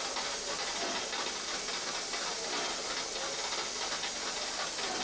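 Steady steam hiss from a Škoda-built 2-8-0 steam locomotive (ČSD class 434.1), with light, irregular clicking through it.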